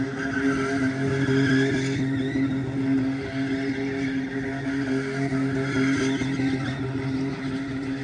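Truck engine held at steady high revs during a burnout, with the spinning tires screeching.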